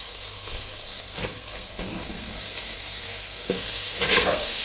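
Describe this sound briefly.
Halved cep bolete mushrooms sizzling in hot olive oil and butter in a stainless steel pot.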